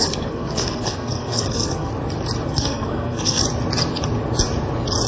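Poker chips clicking together as a player handles a stack: short, sharp, irregular clicks, a few each second, with one slightly louder click near the end.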